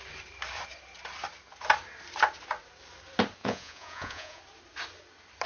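Irregular small clicks and knocks of hand handling at the engine's plastic oil filler cap and a bottle, about eight in all, with the sharpest just before the end. The engine is not running.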